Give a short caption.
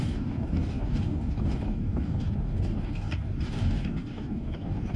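Steady low rumble of a car driving at road speed, its engine and tyre noise heard from inside the cabin.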